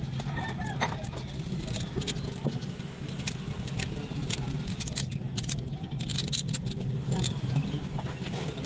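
Scattered light metal clicks and clinks, thickest in the second half, from engine parts and tools being handled during cylinder-head reassembly, over a steady low hum.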